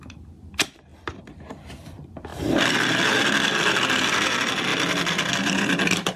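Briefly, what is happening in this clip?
Small toy garbage truck rolling down a plywood slope: a few light clicks as it is set down.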